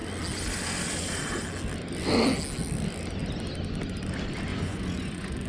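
Shimano Stradic Ci4+ spinning reel being wound in against a fish on a bent light rod, its gears running under steady low rumble. A brief louder rush about two seconds in.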